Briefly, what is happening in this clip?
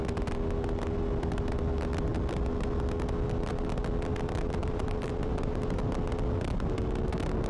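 Aprilia Tuono 660's parallel-twin engine at full throttle on a top-speed run above 200 km/h, under heavy wind rush on the rider's microphone. The engine note climbs slightly.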